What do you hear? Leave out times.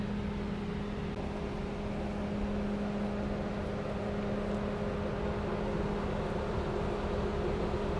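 Steady mechanical hum with one constant low pitched tone over a level hiss, unchanging throughout.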